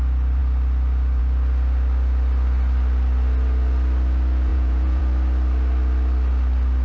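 18-inch Dayton Audio subwoofer driver playing a steady 62.7 Hz sine tone from a Kenwood KA-7100 amplifier driven into clipping, with a harsh buzzing on top of the low hum. The buzzing is the harmonic distortion of the clipped, non-linear output.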